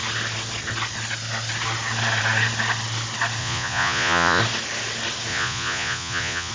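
Pressure washer lance spraying water onto stone patio slabs: a steady hissing spray with a grainy spatter, over a steady low machine hum that drops away about four seconds in.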